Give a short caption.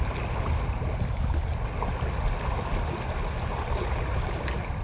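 Shallow river running over rocks: a steady rush of water.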